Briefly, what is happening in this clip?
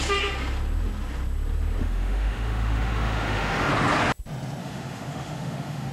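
Road traffic.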